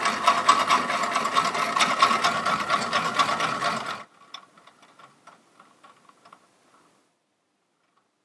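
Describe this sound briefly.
Clockwork drive of a 1920s–30s tin toy carousel running fast, a dense whirr of rapid gear ticking.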